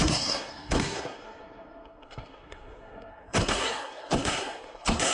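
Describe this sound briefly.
Gunfire at steel targets: about a dozen sharp shots in uneven strings, handgun shots among them, with the steel plates clanging and ringing on after some hits.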